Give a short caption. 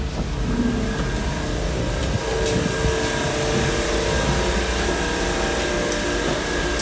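Steady hum and noise of shipboard machinery and ventilation, with a few steady tones held through it.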